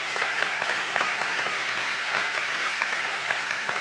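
Large audience applauding steadily, a dense patter of many hands clapping.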